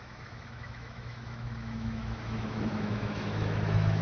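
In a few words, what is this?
truck engine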